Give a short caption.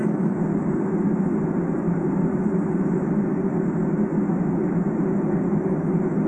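Steady cabin rumble inside a Boeing 757 taxiing on the ground, its engines at low power.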